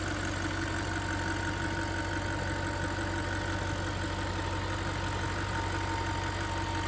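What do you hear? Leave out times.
2015 Audi RS5's naturally aspirated 4.2-litre V8 FSI engine idling steadily, heard from the open engine bay.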